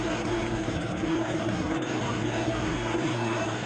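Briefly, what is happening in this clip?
New Holland TN70 tractor's diesel engine running steadily under load while driving a drum mower through standing hay. It makes a constant hum with one strong, steady tone.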